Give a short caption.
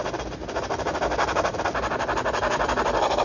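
Fine-tip pen scratching in quick, dense strokes across the aluminium back of an iPhone 6s.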